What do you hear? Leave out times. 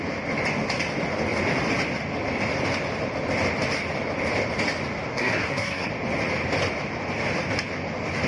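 Passenger train running across a steel truss bridge, heard from on board: a steady rumble of wheels on rails with a regular clickety-clack.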